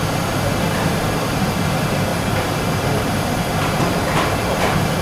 two large pots filled with broth and game on gas burners. the chef talking with friends while stirring the dish.
29 September 2012, ~16:00